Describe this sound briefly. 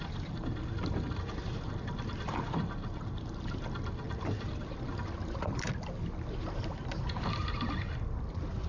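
Wind buffeting the microphone and water against a boat's hull on open sea, a steady low rumble.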